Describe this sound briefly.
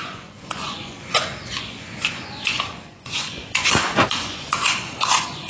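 Metal spoon scraping and knocking against the inside of a stainless steel mixer-grinder jar while scooping thick sauce out into a ceramic bowl.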